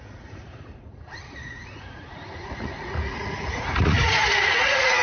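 An ARRMA Outcast 6S RC truck is faint at first, out on a jump. About three and a half seconds in it lands with one loud thump. A whine from its brushless motor and drivetrain follows, with tyre noise, falling steadily in pitch as the truck runs on and slows.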